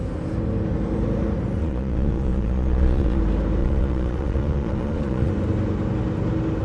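Semi-truck's diesel engine running at low speed, a steady low drone heard inside the cab as the rig rolls slowly.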